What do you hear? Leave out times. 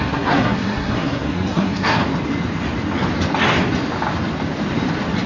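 Narrow-gauge freight hopper wagons rolling past.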